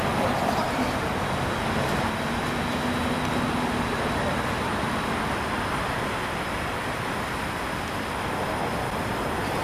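Steady low outdoor background rumble, with a faint hum that comes in about half a second in and fades out about three and a half seconds in.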